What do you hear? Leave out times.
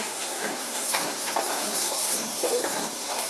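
Steam train heard from an open carriage window: a steady hiss of steam and rushing air.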